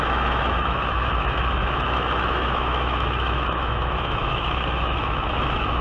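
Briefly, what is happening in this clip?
Biplane engine and propeller running steadily in flight, mixed with loud, constant wind rush from the slipstream over the on-board camera's microphone.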